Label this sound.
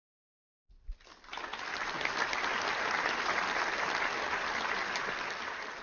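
crowd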